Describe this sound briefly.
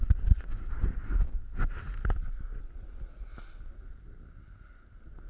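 Snowboard sliding and scraping over packed piste snow, with wind rumbling across an action-camera microphone.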